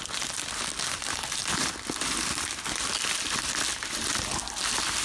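Plastic poly mailer bag being crumpled and pulled at by hand to get it open: a continuous crinkling full of small crackles.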